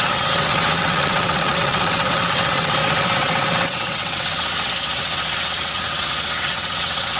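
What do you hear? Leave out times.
Engine-driven circular sawmill (mesin serkel) ripping a log lengthwise: a stationary diesel engine runs steadily under load while the large circular blade cuts through the wood.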